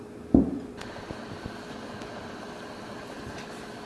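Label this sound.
mixing pot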